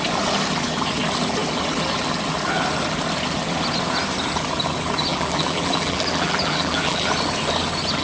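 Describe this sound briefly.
Muddy ditch water sloshing and splashing as a person wades through it.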